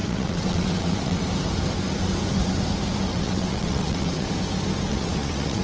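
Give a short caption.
A truck's engine idling.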